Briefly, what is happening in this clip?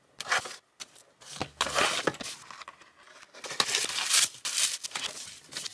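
Tissue paper crinkling and rustling and a cardboard mailer box being handled, in many irregular short bursts, as small boxed items are wrapped and packed.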